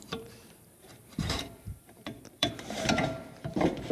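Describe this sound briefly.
An engine cooling fan and its shroud pieces scraping, rubbing and clunking against each other as they are worked into place by hand, with irregular clicks and short squeaks.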